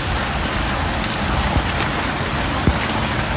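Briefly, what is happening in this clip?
Light monsoon rain falling, a steady hiss.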